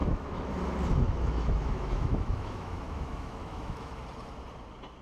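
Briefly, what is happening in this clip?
Suzuki Jimny JA11 with a tuned 660cc engine, running while driving, with wind buffeting the open car's microphone.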